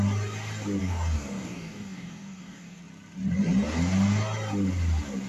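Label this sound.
car engine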